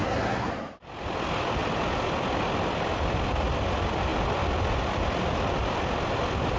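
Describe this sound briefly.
Steady rushing roar of water released over the crest of Naruko Dam in its curtain-like 'sudare' release, sheets of water falling down the concrete dam face.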